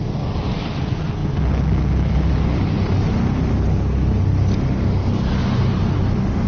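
A low, steady rumble that swells about one and a half seconds in and holds, with a single sharp click about four and a half seconds in.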